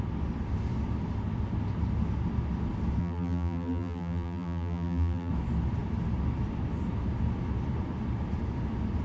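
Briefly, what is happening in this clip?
Running noise inside a moving SNCF V2N double-deck passenger coach: a steady low rumble of the wheels on the rails.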